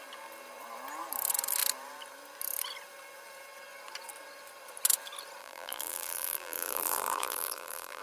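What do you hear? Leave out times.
Steel chisel pushed by hand through wood, paring curls for a carved scroll: a series of irregular, short scraping cuts.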